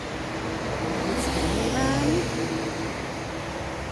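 A car passing on the street: road noise swells over the first two seconds and fades again, loudest about halfway through.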